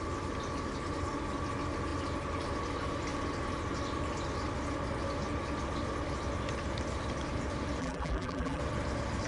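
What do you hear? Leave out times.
Diesel locomotives at the head of a Canadian Pacific coal train, approaching with a steady engine drone that grows slowly louder.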